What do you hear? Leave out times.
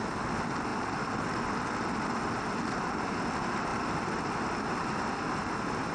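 BMW R1200RT flat-twin touring motorcycle riding along at road speed.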